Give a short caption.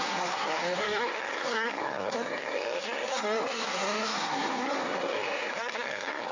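Drift cars' engines revving hard and dropping back again and again, with the tyres squealing as they slide sideways.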